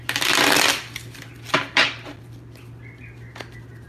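A deck of tarot cards shuffled by hand: a loud burst of shuffling lasting under a second, then two short sharp snaps of the cards about two seconds in.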